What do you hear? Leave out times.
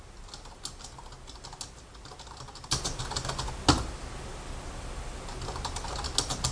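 Computer keyboard typing in short runs of keystrokes.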